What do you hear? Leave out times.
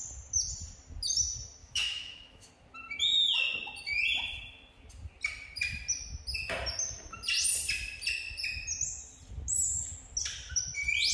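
Young macaques giving many short, high-pitched squeals and chirps throughout, several sweeping sharply upward in pitch. They are food-begging calls made while quail eggs are peeled in front of them.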